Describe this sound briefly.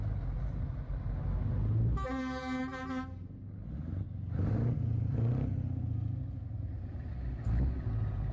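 Scania V8 diesel truck engine running with a deep rumble, revving up several times as the tractor unit pulls away under hard throttle.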